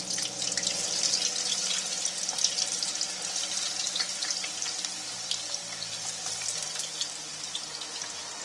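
Hot cooking oil sizzling and crackling hard as raw fresh-cut potato sticks are dropped into the pan a handful at a time. The sizzle starts suddenly and eases a little toward the end.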